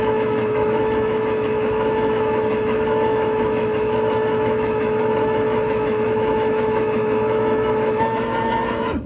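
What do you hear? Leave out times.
Hamilton Beach Smooth Touch electric can opener's motor running steadily with a clear hum as it turns a can and cuts it open along the side.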